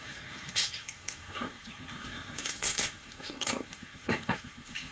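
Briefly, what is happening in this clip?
Off-camera dishes or utensils clinking and clattering a few times.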